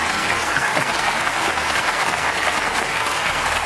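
Studio audience applauding, a dense steady clapping that holds at one level.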